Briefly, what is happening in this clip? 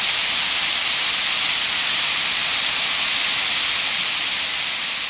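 Water pouring over a stone weir and rushing down the rocky stream below.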